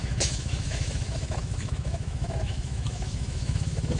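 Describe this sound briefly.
Steady low rumble of a running engine.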